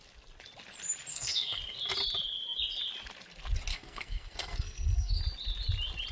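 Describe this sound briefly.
Birds chirping in quick, varied high calls.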